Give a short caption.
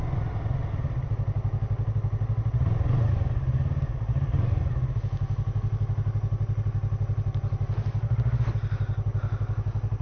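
Motorcycle engine running at low road speed, its pitch dipping and climbing back a few times.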